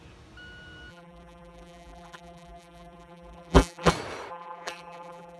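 A shot timer's single start beep, then about three seconds later two rifle shots a third of a second apart, each trailing off in a long echo, followed by a fainter crack with a brief metallic ring.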